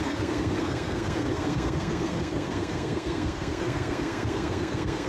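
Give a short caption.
Waterfall about 40 m high, heard close to its base: a loud, steady rush of falling water crashing into the pool.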